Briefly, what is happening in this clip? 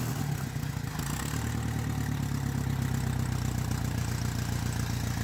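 1952 Ferguson TEA-20 tractor's four-cylinder overhead-valve petrol engine running steadily, heard from the driver's seat.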